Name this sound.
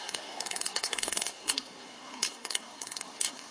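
metal tapping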